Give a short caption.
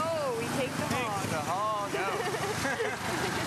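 Motorbike engine running while riding slowly through dense street traffic, with heavy wind rush on the microphone.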